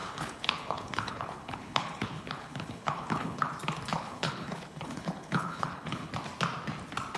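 Hoofbeats of a gaited racking horse: a quick, continuous run of hoof strikes on the ground, several a second and unevenly spaced.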